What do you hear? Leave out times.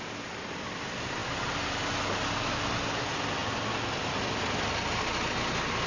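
Cars driving slowly past close by, one after another, with low engine hum and tyre noise.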